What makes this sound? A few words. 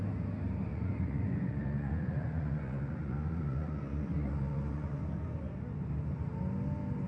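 race car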